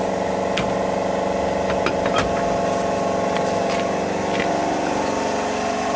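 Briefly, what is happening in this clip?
Impact wrench on the car's front wheel nuts, run in several short bursts that rise and fall in pitch.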